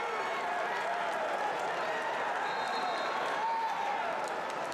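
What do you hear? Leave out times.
Arena crowd of spectators, many voices talking and calling out at once at a steady level.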